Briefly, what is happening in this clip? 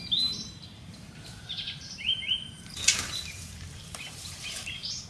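Weeds and leafy plants rustling as they are pulled up by hand, in irregular bursts, with small birds chirping throughout.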